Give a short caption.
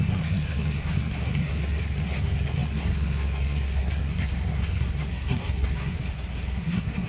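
Air-cooled VW Kombi flat-four engine running in first gear on a steep descent, holding the van back, heard from inside the cab along with road noise.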